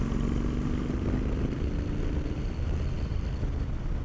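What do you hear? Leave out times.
Royal Enfield Interceptor 650's parallel-twin engine running through aftermarket short slip-on exhausts while the bike is ridden, its note rising in pitch several times as it pulls through the gears. A steady low rumble of wind and road noise runs underneath.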